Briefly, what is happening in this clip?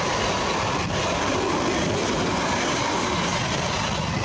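Freight train passing: the locomotive's low drone and whine build up.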